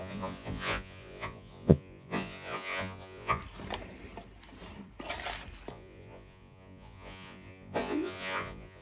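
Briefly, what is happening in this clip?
A wooden spatula stirs chopped vegetables through spiced oil in a metal pan: uneven scraping and shuffling, with irregular knocks against the pan.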